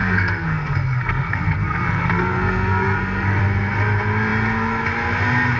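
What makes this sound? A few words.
car engine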